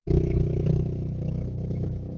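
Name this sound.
mini bike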